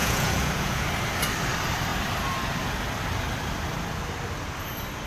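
Street traffic, with motorbikes and cars passing: a steady rumble and hiss that is loudest at first and eases slightly toward the end, with one small click.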